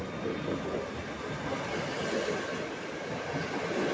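PKP Intercity electric locomotive and its passenger coaches rolling past as the train pulls out of the station, steel wheels rumbling on the rails. The noise grows gradually louder as the coaches go by.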